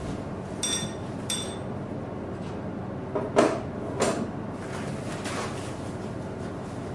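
Blum ORGA-LINE foil and film dispenser being handled: two light clicks with a short metallic ring about a second in, then a quick run of louder knocks and rasps around the middle.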